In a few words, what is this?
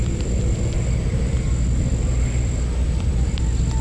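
ambience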